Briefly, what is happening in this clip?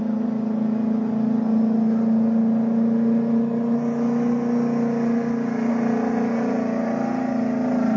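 Ford F-350's ProCharger-supercharged 6.0 Power Stroke diesel V8 held at high revs under full load while pulling a sled, a loud, steady drone.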